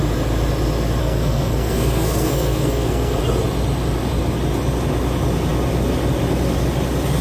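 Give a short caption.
Trailer truck's diesel engine running steadily under way.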